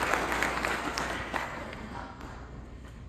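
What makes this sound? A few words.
applause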